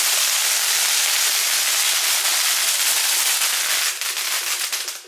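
A string of firecrackers going off in a dense, continuous crackle, thinning to scattered separate pops about three and a half seconds in.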